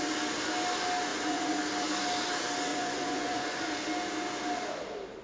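Steady whir of an electric motor-driven blower, like a vacuum cleaner or hair dryer, switched off a little after four and a half seconds in and winding down with a falling pitch.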